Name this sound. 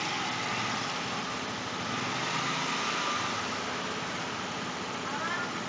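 scooter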